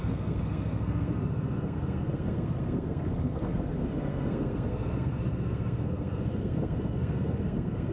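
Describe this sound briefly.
Indian Scout motorcycle's V-twin engine running while cruising on the road, its note rising and falling several times with the throttle, over a steady low rush of noise.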